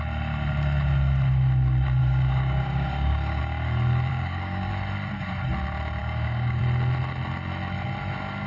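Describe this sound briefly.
Classic racing sidecar outfit's engine running hard at speed, its pitch climbing and falling again and again with throttle and gear changes.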